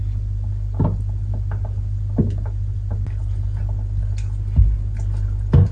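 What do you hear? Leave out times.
Spoon and spatula clicking and tapping against a ceramic pot while a thick sauce is stirred and ingredients added, with a few soft liquid squishes. About five separate knocks.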